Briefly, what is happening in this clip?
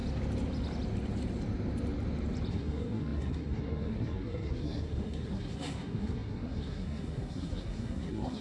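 Steady low rumble of wind buffeting the microphone outdoors.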